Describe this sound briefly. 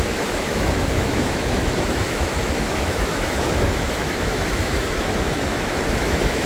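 Fast-flowing river water rushing steadily, a constant wash of noise, with wind fluttering on the microphone.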